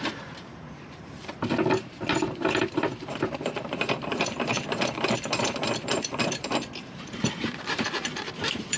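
Rapid, irregular clicking and rattling of metal parts while a Land Rover's engine undershield is worked loose, starting about two seconds in and loudest near the end.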